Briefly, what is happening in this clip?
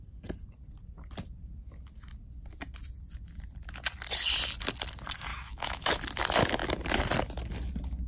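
A foil Magic: The Gathering booster pack wrapper being torn open by hand.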